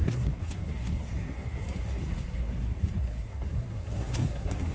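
Wind buffeting the microphone as an uneven low rumble, with scattered light clicks and a faint thin bird call in the middle.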